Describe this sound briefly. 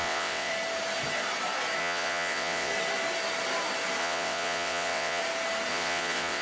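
Deerma DX700 corded handheld vacuum cleaner running steadily, a constant whine over its rushing airflow, as its floor brush is pushed over the floor.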